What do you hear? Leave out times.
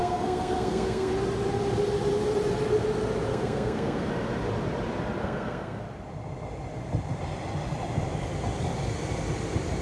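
Hanshin Railway electric commuter trains, one clip after another. First a train pulls into the station, its motor whine falling in pitch over the rumble of the wheels as it slows.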